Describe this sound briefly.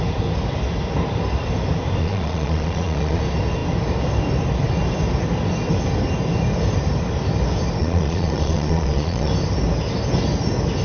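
Puyuma Express TEMU2000 tilting electric train pulling in along the platform and slowing: a steady low rumble of its wheels on the rails, with faint scattered ticks.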